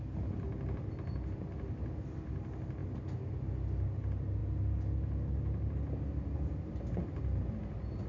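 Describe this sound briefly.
Double-decker bus in motion, heard from the upper deck: a steady engine drone over a deep road rumble, with small rattles and clicks.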